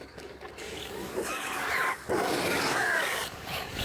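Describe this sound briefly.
Electric RC monster truck, a Traxxas X-Maxx.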